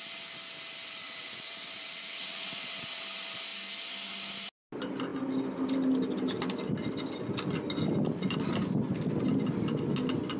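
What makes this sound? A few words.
rusty metal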